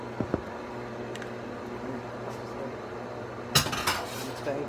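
A spoon knocked against a cooking pot to shake butter off it: a couple of light clicks, then a loud clatter near the end and one sharp knock.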